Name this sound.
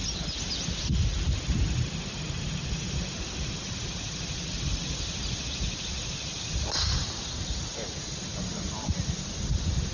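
golf shot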